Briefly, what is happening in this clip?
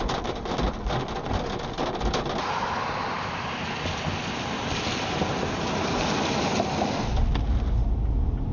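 Rain pattering on a car windshield as dense ticks over a steady hiss.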